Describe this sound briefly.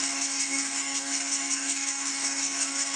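Dremel-type rotary tool running a belt-driven tool post grinder spindle at steady high speed, its grinding point working the jaws of a mini lathe's spinning three-jaw chuck.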